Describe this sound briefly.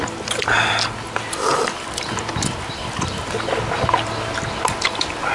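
People eating cooked pork with their mouths close to the microphone: wet chewing and lip-smacking, with many short sharp clicks scattered through.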